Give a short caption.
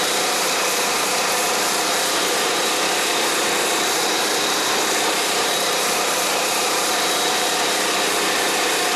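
Small engine of an AP1 riding pesticide sprayer running steadily as it drives along the rows spraying, with a steady high whine over the engine noise.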